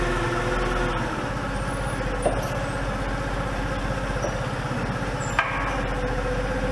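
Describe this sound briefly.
An engine running steadily, its pitch wavering a few times early on.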